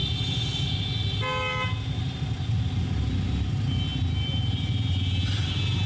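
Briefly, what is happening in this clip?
Jammed city traffic: car and scooter engines running at idle.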